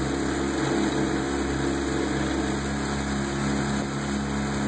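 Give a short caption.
Small outboard motor running steadily at speed under load, towing a canoe, over the rush of the boat's wake.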